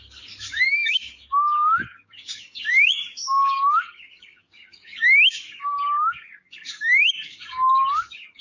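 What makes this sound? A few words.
parrot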